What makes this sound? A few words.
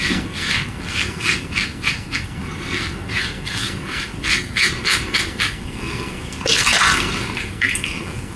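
safety razor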